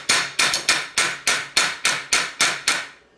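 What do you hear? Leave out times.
A hammer striking the steel clutch shell of a 1979 Harley-Davidson shovelhead, held on a bar in a vise.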